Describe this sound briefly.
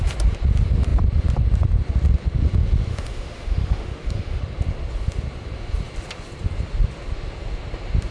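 Wind buffeting the microphone: a heavy, uneven low rumble that rises and falls throughout. A few light clicks and knocks come through it.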